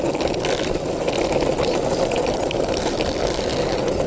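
Longboard wheels rolling fast over an asphalt path: a steady rolling noise with faint rattling clicks scattered through it.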